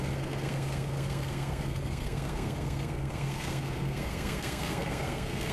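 Vehicle driving on a rain-soaked highway: steady road and tyre noise with a low engine hum. The hum fades about four seconds in, and the sound cuts off abruptly near the end.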